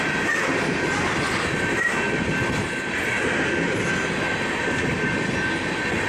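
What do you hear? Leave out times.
Coal train's hopper cars rolling past close by: a continuous heavy rumble and clatter of steel wheels on the rails, with scattered clicks and a faint, steady high squeal from the wheels underneath.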